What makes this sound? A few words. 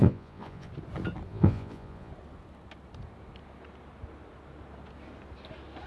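knock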